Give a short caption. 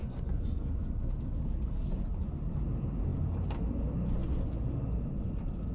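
Cabin of a moving coach bus: steady engine and road rumble.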